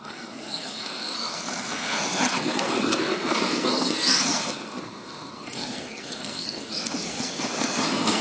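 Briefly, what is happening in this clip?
Kyosho DBX 2.0 VE electric RC buggy's brushless motor whining, its pitch rising and falling as the throttle is worked on sand. It swells loudest several times as the car comes close and fades in between.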